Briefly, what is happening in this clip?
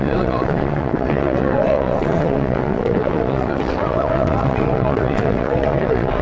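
Indistinct voices of players talking and calling out across an open football field, with a few sharp knocks.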